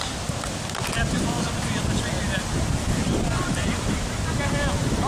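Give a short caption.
Soccer field sounds.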